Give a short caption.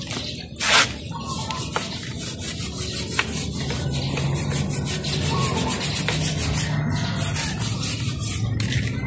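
Hand scrubbing a scooter's rear body and wheel with a cloth: quick, repeated rubbing strokes.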